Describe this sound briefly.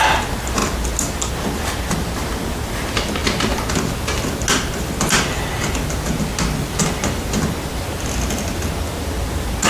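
Scattered small clicks and taps.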